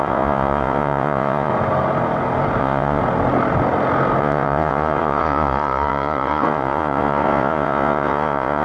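MV Agusta Brutale 800's three-cylinder engine running under way, its note rising and falling with the throttle. It swells and climbs in pitch about four and a half seconds in, then eases back a couple of seconds later.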